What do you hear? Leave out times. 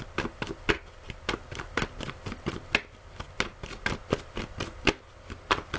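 A deck of oracle cards being shuffled by hand.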